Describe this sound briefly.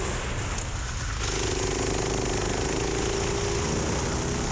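Four-stroke kart engine heard onboard at speed.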